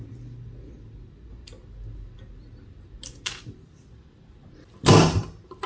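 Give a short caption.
Small precision screwdriver working on a metal model car body: scattered light clicks and scrapes as the screws are worked.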